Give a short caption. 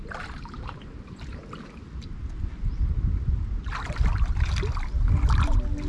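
Shallow muddy water splashing and sloshing as a person wades through it and works her hands in the mud underwater.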